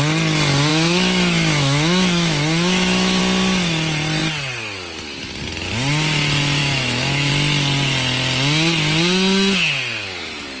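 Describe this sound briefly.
Stihl MS 362 C 59 cc two-stroke chainsaw revving and cutting through old boards, its engine note rising and sagging as the chain loads up in the wood.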